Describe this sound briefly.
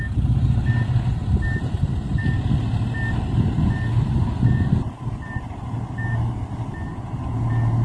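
Loaded dump truck's diesel engine running as it reverses.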